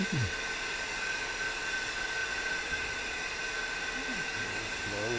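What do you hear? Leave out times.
Steady machinery hum of a working whisky distillery still house, with a constant high whine running through it. A few faint, brief voices are heard now and then.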